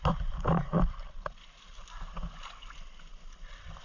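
Lake water splashing and sloshing as someone moves through it, with three loud splashes in the first second, then lighter, continuous sloshing.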